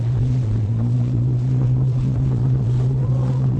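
Jet ski engine running at speed, a steady drone held at one pitch, with wind buffeting the microphone and water rushing past.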